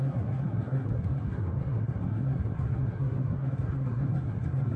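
Steady low droning hum with a faint even rushing noise over it, unchanging throughout.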